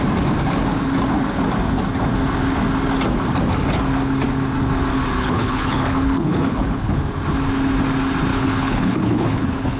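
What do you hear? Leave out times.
Lodal EVO garbage truck running at the curb, its hydraulics whining and shifting in pitch as the cart tippers lift and dump wheeled carts into the hopper, with knocks and clatter of the plastic carts.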